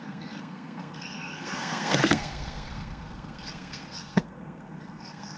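Electric 1/14 RC truggy running on a 2S battery: its motor whines up as it accelerates, a loud rush and thump comes about two seconds in as it takes off, and a single sharp knock about four seconds in as it lands.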